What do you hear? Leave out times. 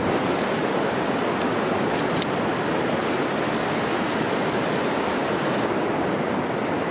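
Sea surf washing onto a beach, a steady rushing noise.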